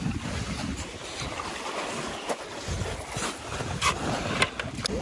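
Wind buffeting the microphone over lake waves washing on the shore, an uneven low rumble, with a few short clicks near the middle and end.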